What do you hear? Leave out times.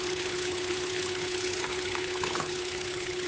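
Hyundai Elantra 1.6 four-cylinder engine idling roughly with a misfire, shaking, later traced to a dead ignition coil on cylinder 4. A steady tone hums over the engine throughout, with a couple of faint clicks.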